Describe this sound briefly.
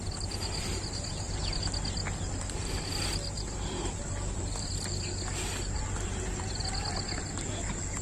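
Insects calling in a field: a steady high-pitched drone.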